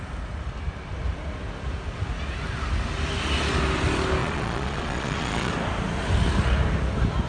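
Wind rumbling on the microphone of a moving bicycle, with motor scooters passing on the road. The traffic noise swells about three seconds in and eases again near the end.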